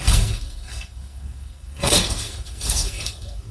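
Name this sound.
rabbit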